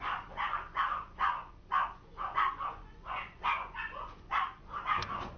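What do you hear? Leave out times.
Animal calls: a long, dense run of short, rapid cries and yips.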